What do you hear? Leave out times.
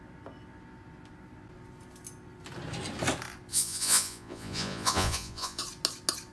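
Electric hand mixer whipping egg whites into meringue in a glass bowl, running in two spells.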